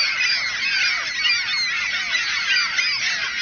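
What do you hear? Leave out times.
A large nesting colony of gulls calling all at once: a dense, cacophonous chorus of many overlapping squawks and cries.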